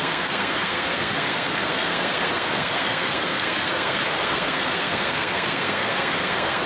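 Steady rushing of flowing river water: an even hiss with no single event standing out.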